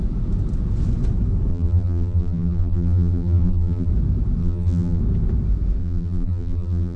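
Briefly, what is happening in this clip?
Steady low road and engine rumble of a car driving, heard from inside the car.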